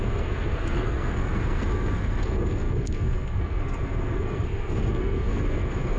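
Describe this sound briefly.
Wind rushing over an action camera's microphone during a downhill bicycle ride, mixed with tyre noise on asphalt. A faint steady whine runs underneath, with scattered small clicks and rattles.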